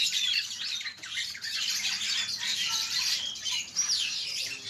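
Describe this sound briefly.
Black-collared starlings (jalak hongkong) calling in a cage: a dense, unbroken stream of harsh squawks and chatter.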